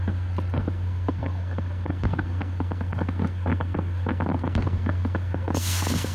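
Fireworks display: aerial shells bursting in quick succession, a rapid run of bangs and crackles, with a hiss lasting under a second near the end. A steady low hum runs underneath.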